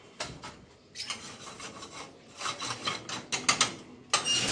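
Scraping and clattering of a wire bird cage being handled as its water and feed containers are taken out: irregular rubbing scrapes and clicks, with a louder scrape near the end.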